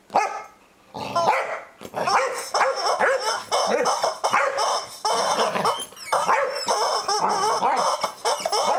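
Rubber screaming-chicken toy squawking over and over as a corgi bites and shakes it, mixed with the dog's barks and yips. Near silence at first, then the squawks come thick and fast from about one and a half seconds in.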